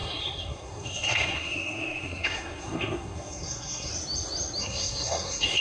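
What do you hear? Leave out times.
Small birds calling faintly over a low outdoor background: short high whistled notes.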